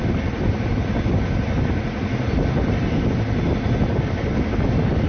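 Heavy lathe running steadily with a machined crane worm shaft turning in it: a continuous low mechanical rumble.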